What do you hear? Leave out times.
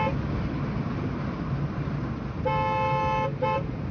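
Steady engine and road noise inside a moving car's cabin, with a car horn sounding.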